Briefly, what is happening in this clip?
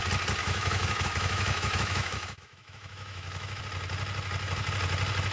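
A Ducati sport bike's V-twin engine runs steadily through its twin underseat exhausts, with a few short throttle blips. After a brief cut, it is revved up and down repeatedly in rising and falling sweeps.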